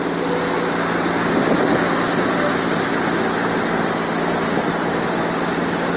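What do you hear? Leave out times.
A river ferry's engines running steadily: a constant drone made of several steady low tones, over the rushing wash of the hull pushing through the water.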